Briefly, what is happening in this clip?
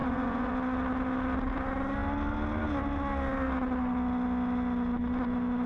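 Sport motorcycle engine at track speed, heard from the bike itself over heavy wind rumble.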